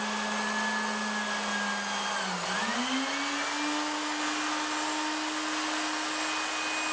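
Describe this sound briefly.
Electric drill motor running steadily while it spins a metal spool holder against hand-held 400-grit sandpaper for polishing.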